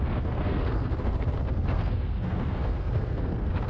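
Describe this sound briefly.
Heavy wind buffeting the microphone of a moving motorcycle, a BMW R 1250 GS, with its boxer-twin engine running underneath; the rush swells briefly a few times.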